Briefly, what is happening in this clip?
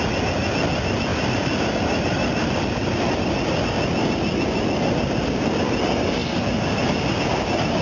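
Freight train wagons rolling past close by: a loud, steady rumble and clatter of steel wheels on the rails.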